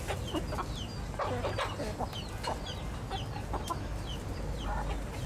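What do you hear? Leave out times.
A flock of chickens clucking as they forage.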